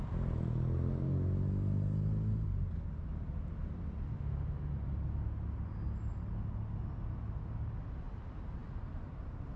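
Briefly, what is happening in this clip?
Steady city road traffic rumbling.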